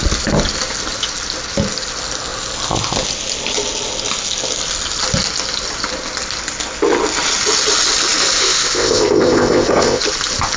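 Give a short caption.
A sous vide ribeye searing in a hot skillet, sizzling steadily in its fat to build a crust.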